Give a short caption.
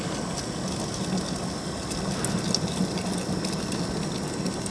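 Raritan Lectra/San MC marine toilet treatment unit started with its push-to-flush button.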